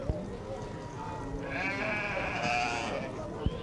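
A sheep bleating: one long, wavering bleat about two seconds in, over a murmur of voices.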